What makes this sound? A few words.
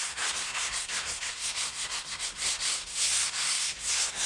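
sanding sponge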